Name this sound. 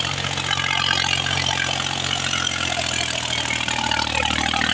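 tractor engine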